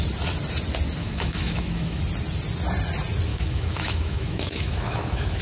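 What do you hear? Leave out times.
Scattered light clicks and taps from hands handling orchid canes against a thin wire stake.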